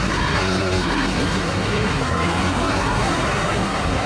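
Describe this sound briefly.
A motor vehicle engine running with a steady low hum and a constant rushing noise over it.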